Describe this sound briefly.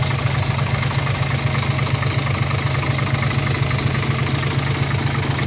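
Scania R truck's inline six-cylinder diesel engine idling steadily, heard up close in the open engine bay.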